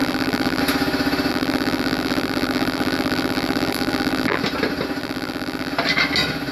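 A small motor runs steadily with a fast pulsing beat. About four and a half seconds in there is a sharp wooden knock, followed near the end by a short clatter of loose wooden hive-frame timbers being handled.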